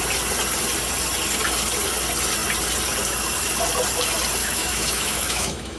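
Kitchen tap running into a sink while a pot lid is rinsed under it; the water is shut off about five and a half seconds in.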